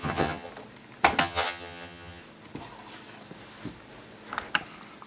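A few faint, scattered clicks and knocks of handling, the loudest cluster about a second in, as an iPad is picked up and held up.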